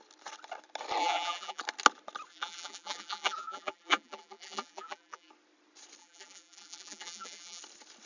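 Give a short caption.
Hands unpacking an album: plastic bubble wrap crinkling and rustling as it is peeled away, with cardboard packaging handled around it, full of irregular small clicks and crackles.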